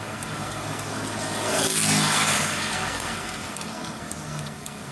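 Volkswagen Voyage's AP engine running while driving, heard from inside the cabin, with a brief loud rush of noise about two seconds in.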